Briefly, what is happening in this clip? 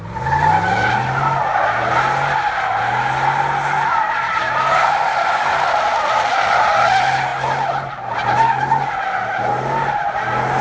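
A car doing donuts: its tires squeal continuously while the engine revs up and down in repeated surges.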